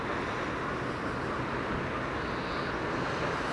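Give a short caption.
Steady hum of distant city traffic, an even rushing noise with no distinct events.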